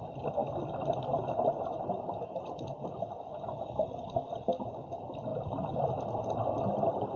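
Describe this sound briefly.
Continuous muffled water noise recorded underwater on a scuba dive, dull and lacking highs, with an uneven churning texture that never stops.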